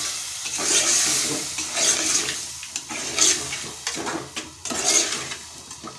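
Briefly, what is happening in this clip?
Pieces of bone-in meat with turmeric, ginger-garlic paste and a splash of water sizzling in hot oil in a metal pot while a steel spoon stirs them and scrapes against the pot.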